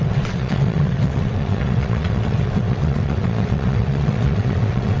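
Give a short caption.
Steady low rumble of a Toronto subway train's Bombardier T1 car running on open-air track, heard from inside the car, with a few faint clicks from the wheels and rails.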